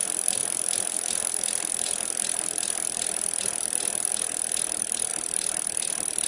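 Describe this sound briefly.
Fast, dense mechanical clicking or rattling, steady and unbroken, with a hissy high edge.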